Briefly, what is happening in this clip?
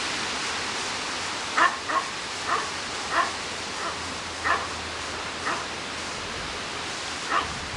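Puppies giving short, high yips and whimpers, about eight scattered calls, over a steady hiss.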